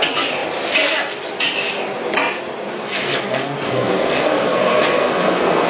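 Clinking and clattering of dishes, pots and utensils in a working kitchen, with a steady rushing noise swelling up about four seconds in.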